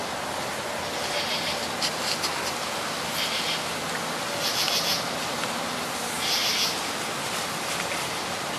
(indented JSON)
{
  "title": "New River, NC, USA - Howards Knob",
  "date": "2015-09-23 15:10:00",
  "description": "Overlook on Howards Knob: Wind blowing, crickets, beautiful fall day.",
  "latitude": "36.23",
  "longitude": "-81.68",
  "altitude": "1328",
  "timezone": "America/New_York"
}